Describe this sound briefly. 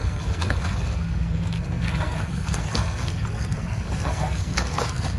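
Irregular splashing from a swimmer's one-armed freestyle strokes and finned kicks, over a steady low rumble.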